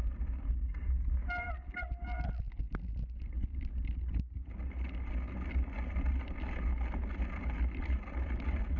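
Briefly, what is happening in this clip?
Heavy wind buffeting on the microphone of a camera riding on a cyclocross bike across rough, wet grass, with scattered knocks and rattles from the bike on the bumpy ground.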